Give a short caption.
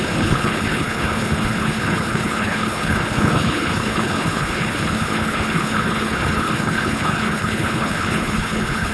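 Jet ski engine running at a steady speed while towing an inflatable ring, a constant drone over the rush of its wake.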